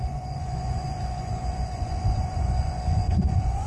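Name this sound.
motor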